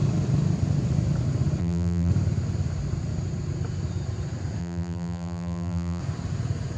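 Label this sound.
vehicle engine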